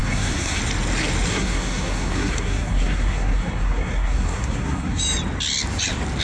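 A few short, harsh bird calls near the end, over a steady low rumble.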